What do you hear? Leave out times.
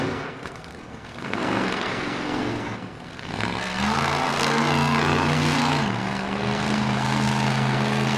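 Monster truck engine revving hard again and again, rising and falling in pitch.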